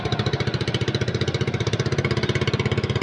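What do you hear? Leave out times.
Small boat engine running steadily with a rapid, even beat.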